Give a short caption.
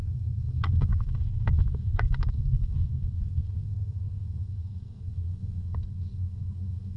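Car driving slowly, heard from inside the cabin: a steady low rumble of engine and tyres on the road, with occasional knocks and rattles.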